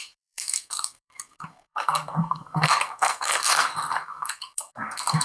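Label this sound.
card pack wrapper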